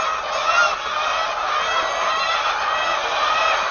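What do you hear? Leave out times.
A large flock of white laying hens calling all at once: a steady, dense chorus of many overlapping clucks and calls with no pauses.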